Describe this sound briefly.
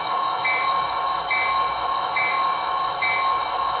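Athearn Genesis HO-scale GP40-2 model locomotive's Tsunami 2 sound decoder playing a diesel locomotive bell through its factory speaker.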